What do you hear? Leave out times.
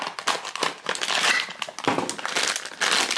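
A foil blind bag crinkling loudly as it is handled and pulled open, with small cardboard box sounds as the box is opened; an irregular run of dense crackles and clicks.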